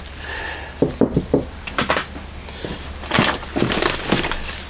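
Packaging being handled and torn open while heavy steel pipe-bender dies are unpacked: a run of sharp knocks and crackles, a cluster about a second in and another past the middle.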